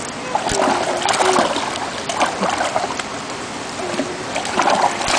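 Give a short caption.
Water splashing in a shallow stream: a hooked trout thrashing at the surface and a small dog wading after it, over the steady rush of the stream. Several sharp splashes.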